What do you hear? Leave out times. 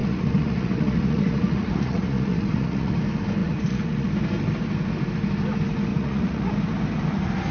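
A motor vehicle's engine running steadily with an even low rumble.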